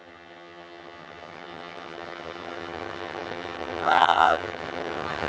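Rushing stream water swelling steadily louder, with a short high-pitched human yell about three and a half seconds in: an imitation bear call.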